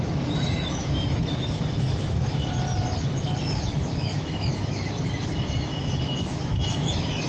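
Many small birds chirping in quick, short, falling notes, thicker toward the end, over a steady low rumble of outdoor noise.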